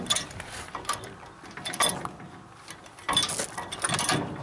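Metal clanks and scraping as a Lewis chainsaw winch's frame is slid and seated onto a steel trailer-mount bracket: a string of irregular knocks, busiest about two seconds in and again from about three seconds on.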